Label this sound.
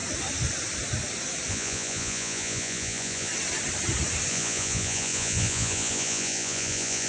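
stream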